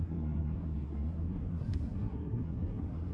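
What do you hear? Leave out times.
Van cabin noise while driving on an unpaved gravel road: a steady low rumble of engine and tyres, with occasional short knocks and rattles.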